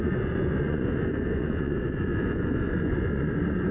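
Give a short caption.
Yamaha R7's 689 cc parallel-twin engine running hard, its pitch rising and falling again and again as it accelerates and slows, under a steady rushing noise.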